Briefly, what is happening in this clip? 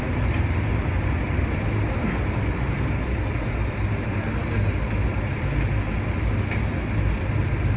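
Steady low rumble of a stopped tram and a city bus idling alongside, heard from inside the tram.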